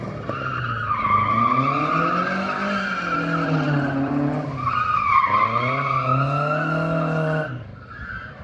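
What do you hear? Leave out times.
A pickup truck spinning in circles on a tarmac skid pan.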